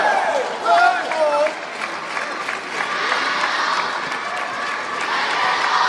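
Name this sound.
table tennis rally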